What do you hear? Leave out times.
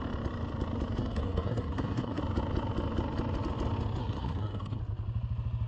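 KTM 300 two-stroke dirt bike engine running at low speed as the bike slows on gravel.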